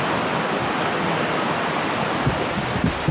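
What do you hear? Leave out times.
A river rushing steadily.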